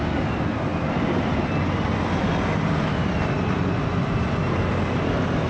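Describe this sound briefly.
Steady traffic noise of a convoy of Mercedes-Benz Sprinter police vans and coaches driving slowly past, engines running and tyres on the road.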